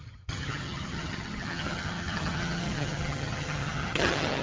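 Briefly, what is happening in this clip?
City street traffic.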